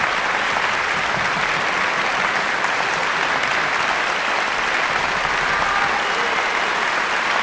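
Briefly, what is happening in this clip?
Concert hall audience applauding: steady, sustained clapping with no let-up.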